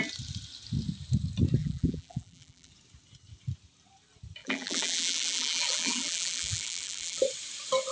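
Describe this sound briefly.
Wooden spoon scraping and knocking against a metal cooking pot as beef and potatoes are stirred in hot oil.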